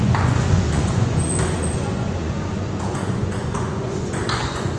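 Table tennis ball being struck back and forth by paddles and bouncing on the table during a rally: a series of sharp, irregularly spaced clicks, roughly one every second or so.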